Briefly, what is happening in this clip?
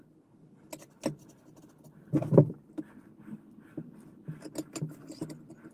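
Hands coating chicken pieces in dry panko breadcrumbs: scattered light crunching, scratching and small clinks against enamel bowls and a metal plate.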